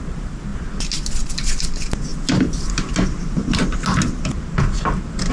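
Irregular small clicks and taps of a hex driver and small plastic and metal RC parts being handled while shocks are fitted to an RC car's plastic chassis, starting about a second in.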